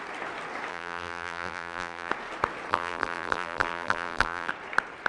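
An audience applauding. From about two seconds in, a run of louder, sharper single claps sounds close to the microphone at about three a second, and the applause fades near the end.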